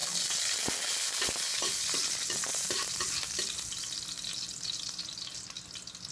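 Garlic cloves sizzling in hot cooking oil in a wok. The hiss is loudest at first and slowly dies down, with a couple of light clicks from the metal spatula against the pan.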